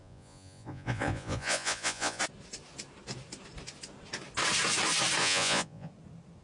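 Handling a flat spray mop: a string of light clicks and taps, then about a second of steady hiss.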